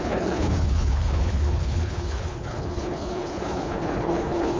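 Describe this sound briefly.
Sound-designed din of giant steam-powered machinery.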